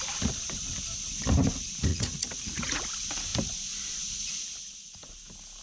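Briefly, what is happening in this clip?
A few hollow knocks and bumps on a fishing kayak's hull as rod and gear are handled.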